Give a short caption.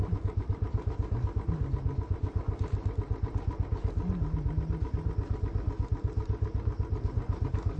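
Motorcycle engine running steadily while the bike is ridden.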